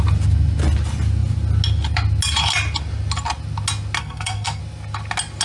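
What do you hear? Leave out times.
Irregular metallic clicks and clinks of a hand-held T27 Torx wrench turning and seating the cylinder base screws on a chainsaw engine.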